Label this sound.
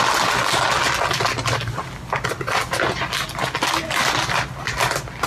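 crinkling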